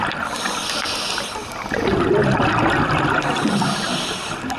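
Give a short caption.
Scuba diver breathing through a regulator underwater.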